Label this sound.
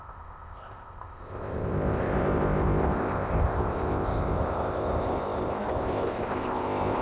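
drone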